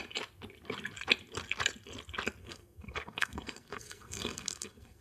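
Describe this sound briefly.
Close-miked chewing and crunching of food, a steady run of small crackles and clicks.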